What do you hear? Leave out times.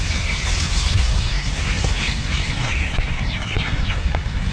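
Rural outdoor ambience: small birds chirping in the background over a low steady rumble.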